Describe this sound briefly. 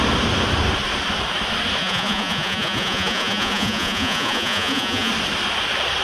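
Hurricane-force wind in the core of a hurricane, a loud, continuous rushing roar with gusts buffeting the microphone.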